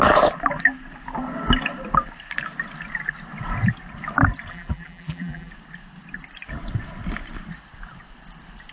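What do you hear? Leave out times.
Muffled underwater sounds of a diver moving slowly through reeds.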